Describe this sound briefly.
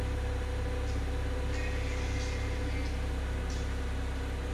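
A steady low mechanical drone with a constant hum, unchanging throughout, with a few faint clicks.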